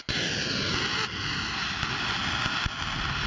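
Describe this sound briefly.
Anti-ship missile launch: faint wind noise.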